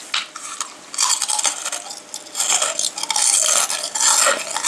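Freshly deep-fried potato-starch lattice crisp being bitten and chewed: a run of sharp, crackling crunches in several clusters. Very crisp.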